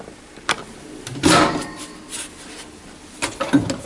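Microwave oven door pulled open by its handle: a light click, then a louder clunk about one and a half seconds in as the latch lets go and the door swings open, followed by a few faint knocks near the end.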